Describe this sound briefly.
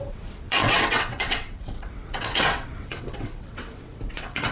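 Irregular clicks, taps and clinks of small metal parts being handled and fitted onto a push reel mower's side plate: a washer, a spring and a drive gear going onto their shafts.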